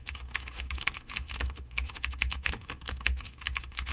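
Fast typing on a computer keyboard: a dense, irregular run of key clicks over a low steady hum.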